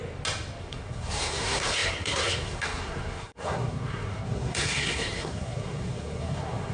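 Metal utensil clinking and scraping against a stainless steel hotpot, with a few sharp clinks and a busier stretch about one and a half seconds in. Beneath this runs the steady bubbling of the simmering crab soup broth.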